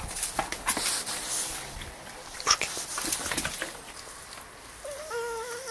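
A dog gives one short, wavering whine near the end. Before it come scattered clicks and scuffs from dogs moving about.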